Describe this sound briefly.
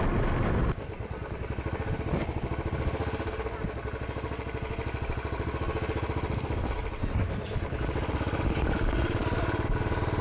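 Royal Enfield 350 single-cylinder motorcycle on the move with wind rushing over the microphone.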